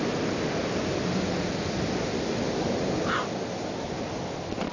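Pacific surf breaking and washing over shore rocks: a steady rushing roar of white water. A brief short sound cuts through about three seconds in, and a click comes near the end.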